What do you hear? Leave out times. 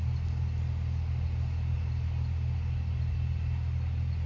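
A steady low mechanical rumble, even and unbroken, with a faint thin high whine above it.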